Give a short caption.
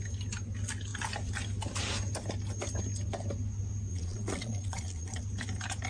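A golden retriever licking and smacking its lips and mouth after being hand-fed medicine.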